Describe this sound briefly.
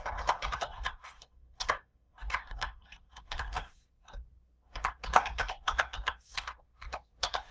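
Typing on a computer keyboard in several quick bursts of keystrokes, with short pauses between them.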